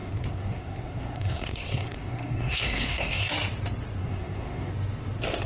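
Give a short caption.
Small toy cars rolled and set down on a hard stone floor.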